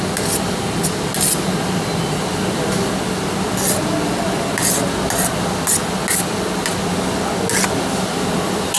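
Sharp metal clicks and taps of a knife blade scraping minced-meat topping off another blade onto a plate of fries, about a dozen scattered through the stretch. A steady low hum runs underneath.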